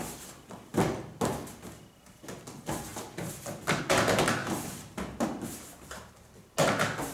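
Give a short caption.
Irregular knocks, taps and rubbing from hands working pan de muerto dough on metal baking sheets and a steel worktable.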